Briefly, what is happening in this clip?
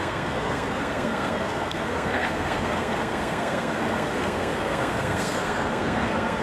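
A Bangladesh Railway diesel locomotive and its passenger coaches rolling slowly into a station, the engine running and the wheels rumbling on the rails. A steady high squeal runs under it, and the sound grows a little louder as the coaches pass.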